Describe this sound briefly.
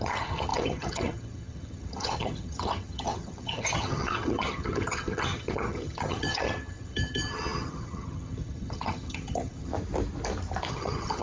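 A French bulldog softly chewing and crunching pieces of vegetable, in many short irregular bites.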